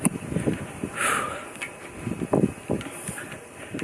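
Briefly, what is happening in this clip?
Irregular knocks, thumps and rustling of body movement picked up by a body-worn camera as its wearer moves along a metal handrail by concrete steps, with a few sharp clicks.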